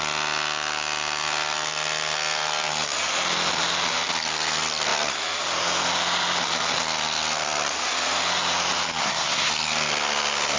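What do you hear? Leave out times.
Electric demolition hammer (Hilti-type) chiselling through concrete and hollow clay brick: a loud, continuous motor whine with a hammering rattle, dipping briefly a few times.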